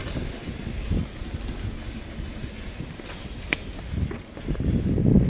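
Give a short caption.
Mountain bike riding a dirt trail: wind buffeting the camera microphone in uneven low surges over tyre and trail noise.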